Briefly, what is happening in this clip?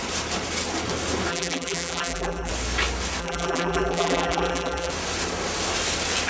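Dry, cured tobacco leaves rustling as they are handled, sorted and pressed onto a stack, with a few brief louder rustles.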